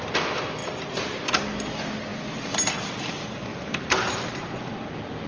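Keys jangling and a lock clicking as a wooden door is unlocked and pushed open, with several sharp clicks and knocks, the loudest right at the start.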